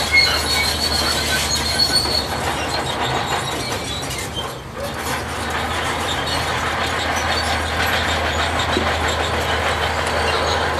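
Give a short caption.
Heavy construction machinery working, diesel engines running steadily, with a high-pitched squeal that comes and goes several times.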